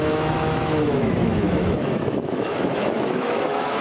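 A motor vehicle engine running close by, its pitch slowly rising and falling over a steady rumble.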